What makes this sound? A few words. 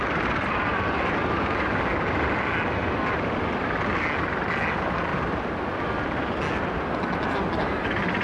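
penguin colony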